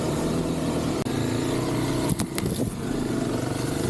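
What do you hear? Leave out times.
Kawasaki KLX 300 dirt bike's single-cylinder four-stroke engine running steadily at low trail speed, heard from on the bike.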